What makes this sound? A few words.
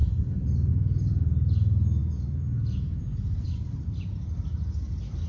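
bird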